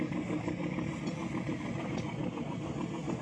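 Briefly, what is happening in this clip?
A fishing boat's diesel engine running steadily under way, a deep hum with a fast even pulse.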